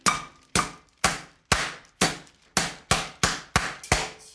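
A pork cutlet under parchment paper being pounded flat with the bottom of a metal skillet: about a dozen sharp smacks, each ringing briefly, speeding up from about two a second to nearly three.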